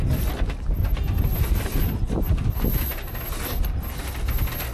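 Catamaran mainsail being lowered into its sail bag: sailcloth rustling and the sail slides and hardware clicking and rattling as the sail comes down the mast, over a steady low rumble.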